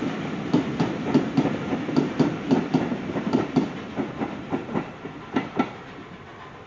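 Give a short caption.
Wheels of heritage railway coaches clicking over rail joints as the train passes and draws away, with a steady rumble underneath.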